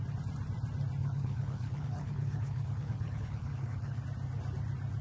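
Outboard motor of an inflatable rescue boat running at a steady speed through floodwater: a constant low drone.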